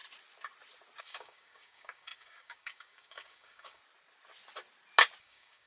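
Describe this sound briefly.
Light clicks and taps of plywood pieces and a steel rod being handled and fitted together on a workbench.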